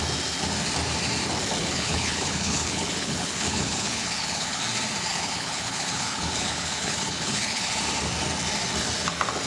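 Cordless drill running steadily with an auger bit, the bit worked up and down inside a lock mortice in timber, cutting and clearing out the waste wood.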